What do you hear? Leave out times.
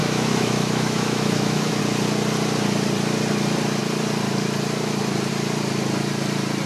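ATV engine held at high, steady revs under load as the quad churns in deep mud with its wheels spinning.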